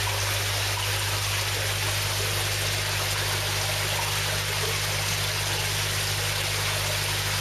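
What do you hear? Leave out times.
Steady splashing rush of running water in a koi pond, with a steady low hum underneath.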